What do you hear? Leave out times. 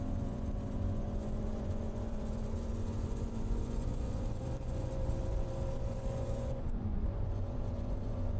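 Toyota GT86's FA20 flat-four engine at full throttle, heard from inside the cabin.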